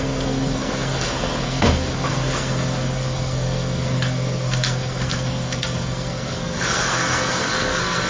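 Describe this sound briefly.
Light clicks of buttons pressed on the turret's keypad, over a steady electrical hum. Two sharper clicks come early.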